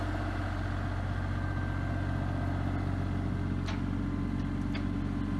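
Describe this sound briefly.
Bobcat E35 compact excavator's diesel engine running steadily.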